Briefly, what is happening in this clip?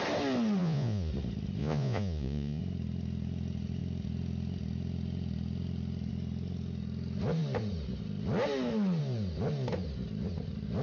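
BMW S1000RR's inline-four engine through an aftermarket exhaust, idling and revved in quick free-rev blips. Each blip rises sharply and falls back to idle.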